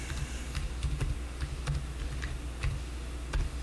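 Computer keyboard being typed on, about ten separate keystrokes entering a password, with one louder click near the end.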